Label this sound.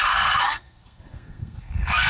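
fishing reel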